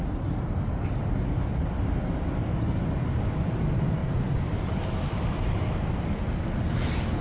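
Outdoor background of a steady low rumble, with a few faint high bird chirps about one and a half seconds in and again later, and a brief rustle near the end.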